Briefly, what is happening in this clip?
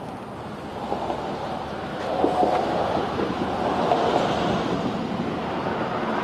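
Wind on the microphone over steady outdoor vehicle noise.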